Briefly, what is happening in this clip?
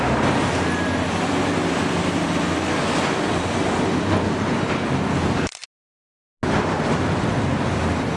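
Heavy diesel earthmoving machinery, a wheel loader and an excavator, running steadily in a rock tunnel while clearing blasted rock.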